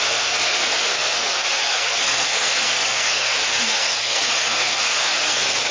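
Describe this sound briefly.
Skymoon high-speed hair dryer blowing strongly and steadily, an even rushing hiss, shifting slightly in loudness as it is moved over wet hair.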